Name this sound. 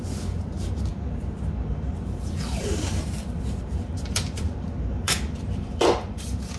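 masking tape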